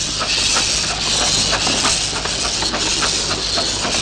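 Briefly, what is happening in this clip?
A 15-inch gauge steam locomotive hissing steam, the hiss swelling and easing.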